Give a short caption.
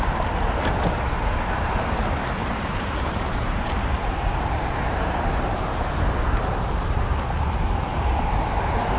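Bicycle tyres rolling over a gravel trail, a steady crunching hiss that swells and eases, with wind on the microphone and a few faint clicks.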